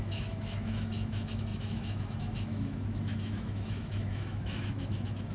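Felt-tip marker scratching across paper in quick, short strokes as it fills in a solid black area, over a steady low hum.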